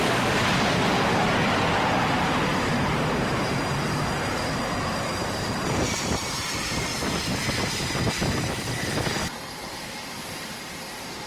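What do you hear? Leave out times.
Jet engines whining on a carrier flight deck.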